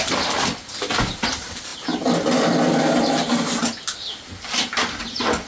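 Scattered knocks and clicks from cardboard and other items being handled, with one low pitched, drawn-out tone lasting nearly two seconds about two seconds in.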